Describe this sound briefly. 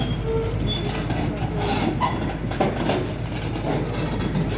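Kobelco crawler excavator's diesel engine running steadily.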